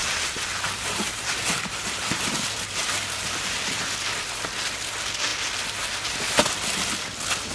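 Plastic-gloved hands rubbing a wet spice-and-herb marinade into a raw cow leg: a steady crackly, squishy rustle made of many small clicks, with a couple of sharper clicks near the end.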